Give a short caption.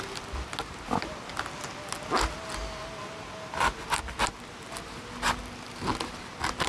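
Knife blade cutting into a durian's thick, spiky husk: sharp crunching cracks, irregular and in quick clusters, as the husk splits along its seam.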